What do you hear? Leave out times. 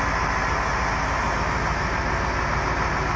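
Tow truck's engine running steadily under load, driving the hydraulic loader crane that is lifting a car.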